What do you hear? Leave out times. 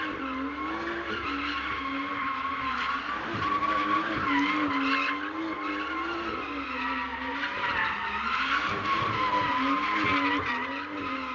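BMW M2 spinning donuts: its rear tyres skid and squeal on the tarmac without a break while the turbocharged straight-six holds high revs.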